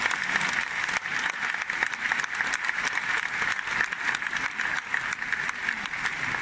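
Large bullring crowd applauding, a dense, steady clapping from the packed stands.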